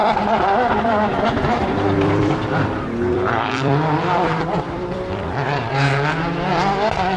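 Citroën DS3 WRC's 1.6-litre turbocharged four-cylinder rally engine accelerating hard out of a corner, its pitch climbing and dropping back with each gear change and fading as the car pulls away. A single sharp crack about six and a half seconds in.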